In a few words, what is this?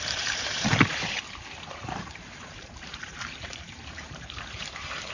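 running water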